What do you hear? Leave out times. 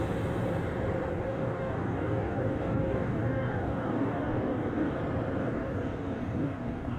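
Truck wash machinery and water spray running: a steady rumble under a constant hum.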